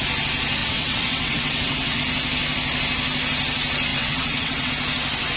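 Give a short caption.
Large band sawmill running steadily: its drive hums with a constant low drone while the band blade hisses as it cuts through a wadang log.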